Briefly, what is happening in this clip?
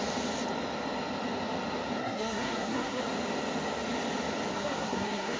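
Airbrush spraying thinned acrylic paint in repeated short passes, its air hiss starting and stopping many times, over the steady drone of a fan.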